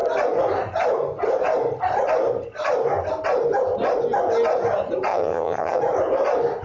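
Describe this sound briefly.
Many dogs barking at once in a shelter kennel, the barks overlapping into a continuous din with no gaps.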